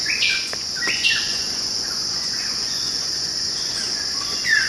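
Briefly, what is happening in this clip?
Steady high-pitched insect chorus from the forest, with bird calls over it.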